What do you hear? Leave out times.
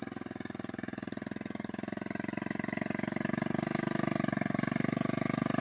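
Small trail motorcycle ('motor Sukhoi') engine pulling in low gear up a steep dirt track.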